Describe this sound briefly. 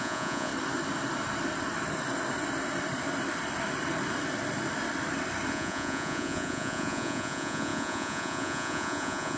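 Gas brazing torch burning with a steady hiss while it heats the copper joint between a refrigerator filter drier and its capillary tube for brazing.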